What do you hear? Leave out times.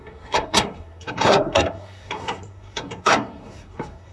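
Boots crunching and stamping through deep snow in a string of uneven steps.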